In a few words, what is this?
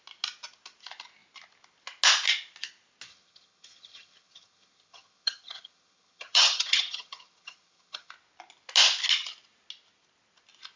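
paper punch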